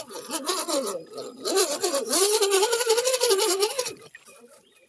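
Electric motor and gears of a Carson RC rock crawler whining, the pitch rising and falling with the throttle, with water splashing as it drives through a shallow creek. The sound stops about four seconds in.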